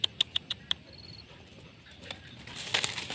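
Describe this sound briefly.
Dry grass and weeds rustling and crackling as they are walked through.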